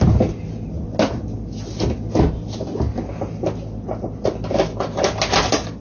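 Handling a plastic gochujang tub and a metal spoon: scattered sharp clicks and knocks as the tub is picked up and opened and the spoon scoops paste, with a quick run of clicks near the end.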